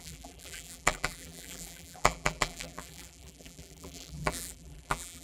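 Chalk writing on a blackboard: faint scratching strokes broken by sharp taps as the chalk strikes the board, several coming in quick clusters.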